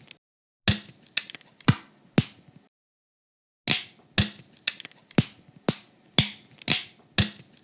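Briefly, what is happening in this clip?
A run of sharp plastic clicks with silence between them, LEGO bricks and track pieces snapping into place.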